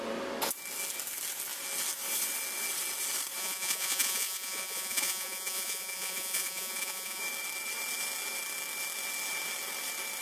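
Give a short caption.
Aluminum MIG welding with a spool gun in spray transfer.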